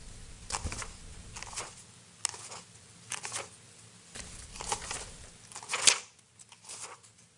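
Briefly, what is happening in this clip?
Paper rustling and pages being turned close to a microphone, in a run of short, uneven crinkles and flicks with a faint steady low hum underneath. The pages are being leafed through in search of a place in a document.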